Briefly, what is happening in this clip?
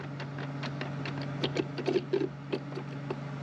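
Steel gear-train parts of a Ford 10R80 ten-speed automatic transmission clicking and clinking irregularly as they are turned and wiggled by hand to drop onto their splines inside the case; the assembly is not yet seated. A steady low hum runs underneath.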